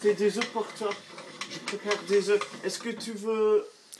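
A high-pitched voice talking softly throughout, its words not made out.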